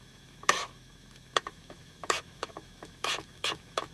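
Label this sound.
stirring pan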